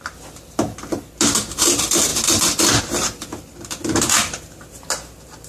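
Velcro (hook-and-loop) ripping apart as a toy knife cuts a velcro toy watermelon in half: a rasping tear of about a second and a half, then a shorter rip, with a few light knocks of the toy pieces.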